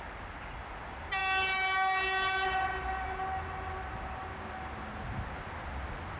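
ChS4T electric locomotive sounding one short horn blast about a second in. It is a single steady note lasting just over a second, then trailing off faintly for a couple of seconds, over a steady low rumble.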